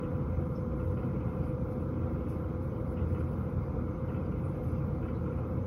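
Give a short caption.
Warm-air fan heater running with a steady hum and low rumble, a constant tone held throughout.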